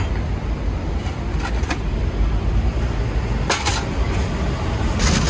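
Steady low rumble of city street traffic, with a few light clicks early on and one sharp knock about two-thirds of the way through.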